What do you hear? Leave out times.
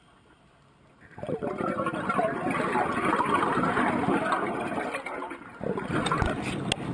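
Underwater bubbling of a scuba diver's exhaled breath venting from the regulator close to the microphone.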